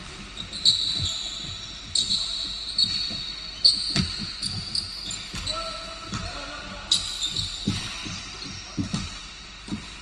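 A basketball bouncing on a hardwood gym floor in irregular thumps, the loudest right at the start, with short high squeaks of sneakers on the court several times as players cut and stop, in a large echoing hall.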